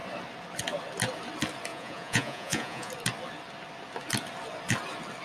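Stylus tip tapping and clicking against a writing tablet while handwriting: sharp, irregular clicks, about two a second.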